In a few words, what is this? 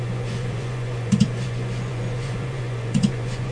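computer mouse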